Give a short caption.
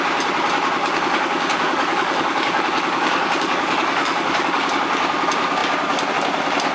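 Wheat flour mill machinery running steadily: a continuous mechanical drone with a steady high hum and a fast, even rattle.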